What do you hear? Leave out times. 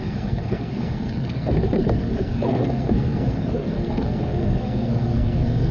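Steady low rumble of a bass boat sitting on the water.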